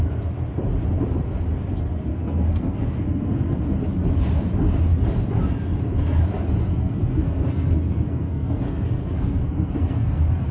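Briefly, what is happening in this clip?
Train running at speed, heard from on board: a steady low rumble of wheels on the track, with scattered sharp clicks and knocks from the rails.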